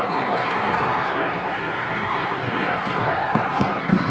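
Live basketball game sound: the ball bouncing on a hardwood gym floor, with indistinct voices of players and spectators.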